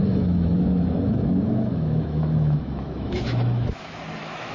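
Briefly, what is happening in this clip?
Holden RC Colorado pickup's engine revving hard and unevenly, its pitch rising and falling, as it drives through a muddy water hole, with mud and water splashing.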